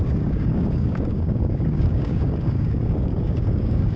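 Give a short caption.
Wind buffeting the microphone over a motorcycle engine running while riding: a steady rushing noise, strongest in the low end.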